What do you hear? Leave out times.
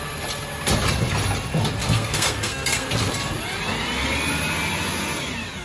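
Peterbilt 320 garbage truck with a Bridgeport Ranger automated side-loader body: the diesel engine revs up and down to drive the hydraulic arm, while the arm clanks and bangs as it lifts a cart, tips it over the hopper and sets it back down.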